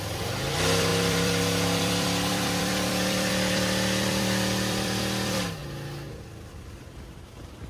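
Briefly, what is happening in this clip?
V8 truck engine idling.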